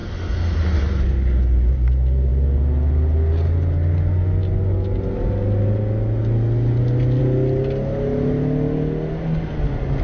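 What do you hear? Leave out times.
Honda S2000's four-cylinder engine heard from inside the cabin while it is driven hard on track, with a steady hiss of wind and road noise.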